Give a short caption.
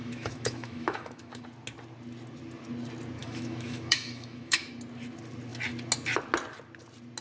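A metal spoon mashing bananas in a bowl, clinking and scraping against the bowl's sides in irregular clicks.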